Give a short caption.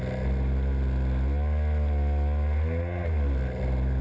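Stand-up jet ski engine running hard, its revs repeatedly rising and falling as the throttle is worked through the waves.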